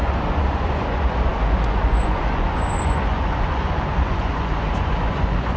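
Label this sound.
city ambience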